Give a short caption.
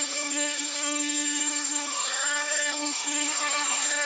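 Triton plunge router running at speed, a steady high motor whine.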